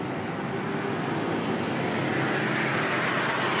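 Road traffic noise from a highway, with a passing vehicle growing steadily louder over the last two seconds.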